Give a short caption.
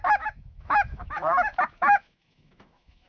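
Canada geese honking and clucking in quick runs of loud calls.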